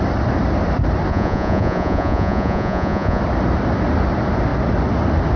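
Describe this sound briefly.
Gulf of Mexico surf breaking on a sandy beach, a steady wash of waves, with wind buffeting the microphone in a couple of brief low thumps.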